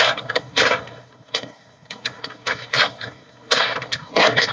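Hard plastic parts of a toy crossbow knocking and clicking irregularly as the bow is worked onto the stock during assembly, with a louder knock about four and a half seconds in.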